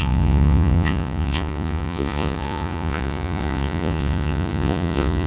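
Roti frying in oil on a flat metal griddle, a steady sizzle, with a few sharp metal clinks of a spatula against the pan. A low steady rumble runs underneath.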